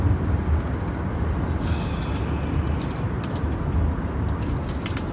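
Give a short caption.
Steady low road and engine rumble inside a moving car's cabin.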